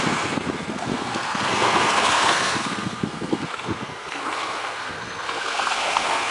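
Small freshwater lake waves washing in over a pebble beach, the water hissing and crackling through the stones. The sound swells and eases as each wave comes in, loudest about two seconds in and again near the end.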